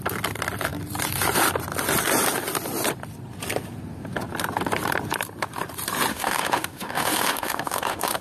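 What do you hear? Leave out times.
Plastic toy packaging crinkling in the hands while its white card backing is torn open.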